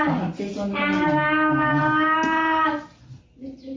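A child's voice humming long, steady notes. One ends just after the start, and a second is held for about two and a half seconds.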